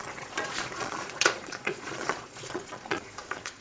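Wooden spatula stirring chunks of mutton in gravy in a wok, with irregular clacks and scrapes against the pan.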